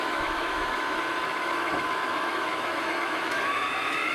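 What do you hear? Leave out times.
Hamilton Beach stand mixer running steadily with a paddle beater in thick cookie dough, a motor whine with several steady tones.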